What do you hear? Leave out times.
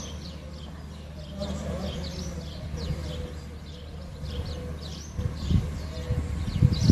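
Small birds chirping over and over above a faint, steady low hum from the distant MAN diesel railcar.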